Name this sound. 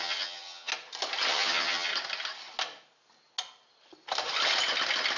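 snowblower engine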